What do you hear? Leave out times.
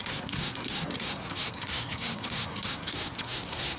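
Hand trigger spray bottle squirting foaming coil cleaner onto a mud-caked radiator core.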